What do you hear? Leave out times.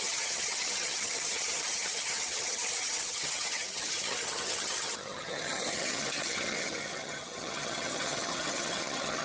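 Compressed-air agitator whip spinning inside a sheet-metal air duct: a loud, steady rush of escaping air.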